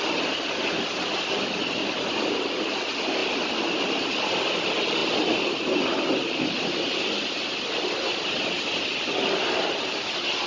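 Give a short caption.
High-pressure washer spray blasting water against a semi truck's body: a loud, steady hiss of spray.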